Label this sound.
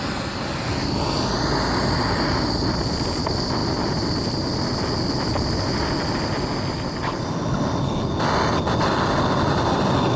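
gas torch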